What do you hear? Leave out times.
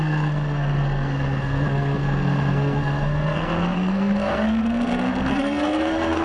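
BMW HP4 Race superbike's inline four-cylinder engine at racing revs.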